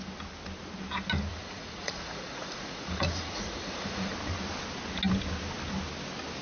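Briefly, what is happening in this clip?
Close handling noise from a hunter shifting his gear and camo clothing.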